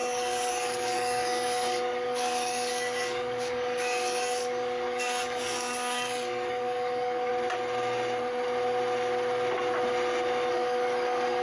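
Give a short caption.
Delta benchtop jointer running with a steady whine while its cutterhead shaves the edge of a laminated maple-and-purpleheart board. The cutting noise swells and fades as the edge is pushed across the knives in several passes.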